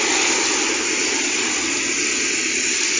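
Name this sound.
rain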